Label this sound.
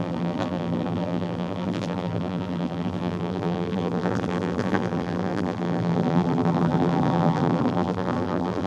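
car interior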